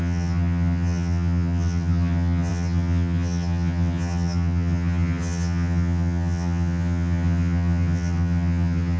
ERM fieldwork -Estonia mine soundscape
soundscape at the ESTONIA mine facility
Ida-Virumaa, Estonia, 2 July 2010